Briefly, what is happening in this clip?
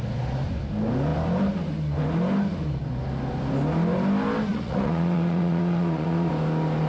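Volvo 242 rally car's four-cylinder engine heard from inside the cabin, idling while waiting to start.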